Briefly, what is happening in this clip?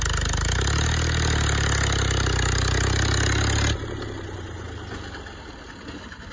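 Farm tractor's diesel engine running hard at steady speed as its front blade pushes soil.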